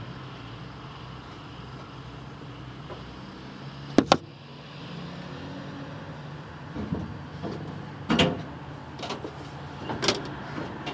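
A sharp double knock about four seconds in, then several more knocks and clatters in the second half, over a steady low hum.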